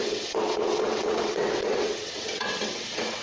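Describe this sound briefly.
Minced meat and onions sizzling as they fry in oil in a metal pot, being browned.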